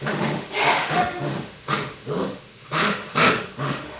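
Tibetan mastiff and puppy play-fighting, growling in a string of short bursts, about two or three a second, the loudest a little before the end.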